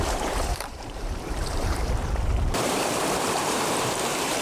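Surf washing over lava rocks, with wind rumbling on the microphone. About two and a half seconds in, the sound switches abruptly to a steadier hiss of waves frothing around the rocks.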